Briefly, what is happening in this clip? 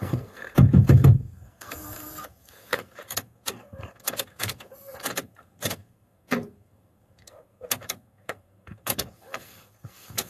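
Repeated sharp clicks of a truck's steering-column stalk switches being worked.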